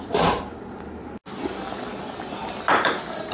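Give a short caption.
Kitchen clatter of pots and dishes.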